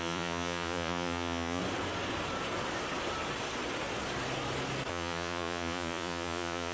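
Heavy rain falling on a flooded street, a steady hiss with no letup.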